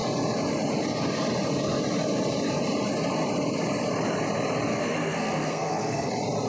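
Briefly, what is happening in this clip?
Small tractor-driven rice mill running: a loud, steady rushing of rice grain and air moving through the huller, polisher and husk blower fan.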